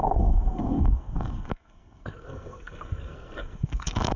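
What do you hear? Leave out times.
Water heard from underwater through a submerged camera: a muffled rumbling and gurgling with scattered knocks as the camera and hand bump the river rocks.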